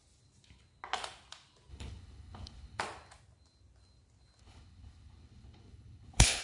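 A brass quick-connect coupler snapping onto a plastic bottle attachment's fitting, locking in place with one sharp, loud click about six seconds in. A few fainter knocks of the plastic parts being handled come before it.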